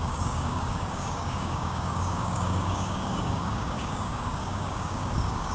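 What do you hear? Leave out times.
High, thin chirping calls repeated all through, from a downy woodpecker fledgling begging while it is fed.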